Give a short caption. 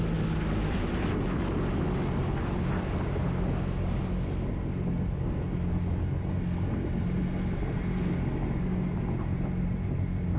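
Kawasaki Ultra 310 jet ski's supercharged four-cylinder engine coming off the throttle.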